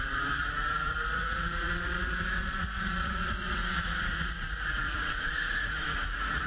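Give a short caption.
Rotax Max 125cc two-stroke kart engine at racing speed, climbing in pitch along the straights and dropping back into the corners, over and over, with wind rumble on the microphone.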